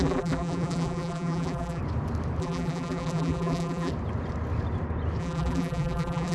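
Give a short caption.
Steady low hum and wash of noise from a fishing boat on open water.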